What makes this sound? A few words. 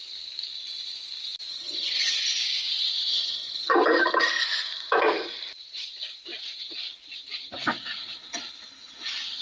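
frying food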